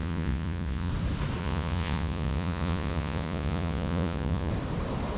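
Ocean surf breaking and washing up a sandy beach, a steady rush, with wind buffeting the microphone.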